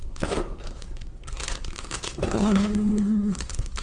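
Small plastic zip bags of nail rhinestones crinkling and rustling as they are handled, in quick irregular crackles. About halfway through, a person gives a short hummed 'mm'.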